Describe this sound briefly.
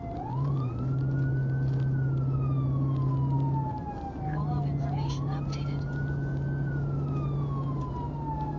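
Police car siren in wail mode, heard from inside the patrol car.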